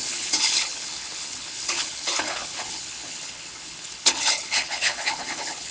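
Sliced potatoes and onions sizzling in oil on a Blackstone 22-inch griddle's steel top, with a metal spatula scraping across the griddle to toss them in several separate strokes, the loudest a little past four seconds in.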